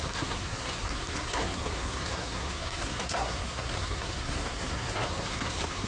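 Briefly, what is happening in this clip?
Steady rain falling on wet fallen leaves and a water-filled birdbath, with scattered louder single drops tapping through it.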